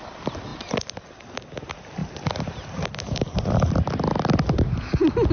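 Irregular clicks, knocks and scrapes, growing busier and louder about halfway through, with a few short squeaks near the end.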